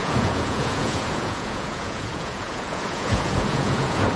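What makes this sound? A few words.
ocean waves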